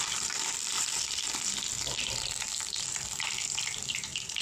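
Fish pieces frying in hot oil in a small wok, with a steady sizzle full of small crackles.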